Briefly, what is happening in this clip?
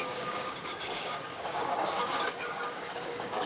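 Beyer, Peacock-built steam locomotive W22 hauling a passenger train past, growing louder as it draws near.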